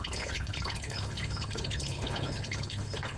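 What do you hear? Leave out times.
Engine oil dripping and trickling steadily into a drain pan as it drains from the underside of a Kawasaki Mule Pro FX while the oil filter is unscrewed by hand.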